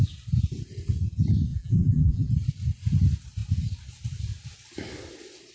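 Paintbrush working paint on a porcelain saucer over a cloth-covered table: soft, irregular, muffled rubbing and dabbing that fades out about four and a half seconds in.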